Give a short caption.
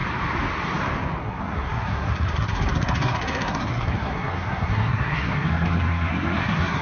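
Steady road-traffic noise.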